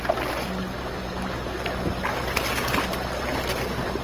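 Steady faint water and wind noise around a small fishing boat, with a few light ticks between about two and four seconds in.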